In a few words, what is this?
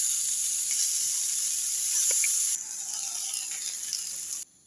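sizzling food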